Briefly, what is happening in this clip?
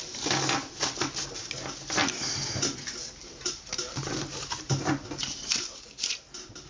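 Trading cards being handled and sorted on a tabletop: irregular rustling and quick light taps and clicks of cardboard cards being shuffled and set down.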